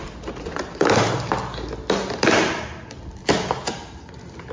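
Cardboard advent calendar door being pried open and handled: a handful of sharp cardboard knocks and scrapes, spaced about a second apart.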